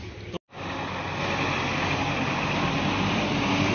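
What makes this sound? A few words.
backhoe loader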